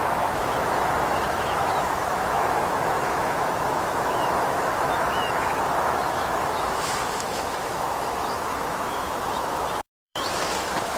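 Outdoor night ambience: a steady, even rushing noise with faint, short chirps scattered through it. The sound cuts out completely for a moment near the end.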